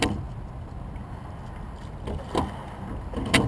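Hudson single racing scull being rowed: a steady low rush of water and hull noise, broken by sharp knocks every second or two from the oars working in their oarlocks during the stroke.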